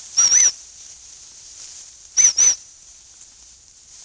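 A dog training whistle blown in two pairs of short, high pips, the second pair about two seconds after the first.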